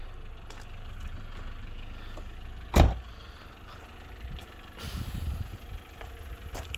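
A single loud thump about two and a half seconds in, the door of a 2004 Renault Clio three-door hatchback being shut, over a low rumble.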